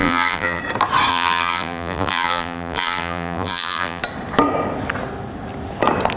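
Chef's knife scraping chopped parsley across a cutting board into a stainless steel bowl: several rasping strokes, then a few sharp clicks of metal on the board and bowl.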